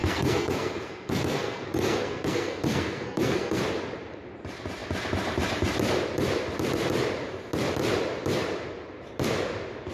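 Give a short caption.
Flying Tiger 120-shot consumer firework cake firing continuously.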